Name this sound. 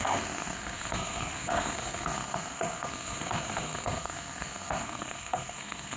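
frying food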